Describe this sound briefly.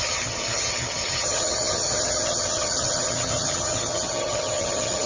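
Converted CNC milling machine's servo spindle at 4000 RPM with an end mill side-cutting steel.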